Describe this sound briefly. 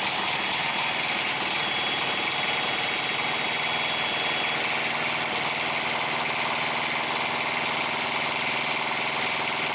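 Small diesel engine of a Thermo King truck APU running at a steady idle after a water pump replacement, with the coolant just bled of air.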